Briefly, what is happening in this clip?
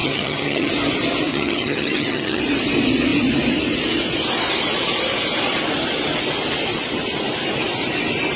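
Large jet aircraft's turbofan engines running loud and steady close by, a faint high turbine whine over a dense rush of noise, as the plane moves along the runway.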